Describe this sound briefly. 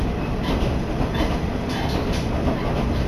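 Interior of a diesel railcar running along the line: a steady rumble of the running train, with irregular clicks and clacks of the wheels passing over rail joints.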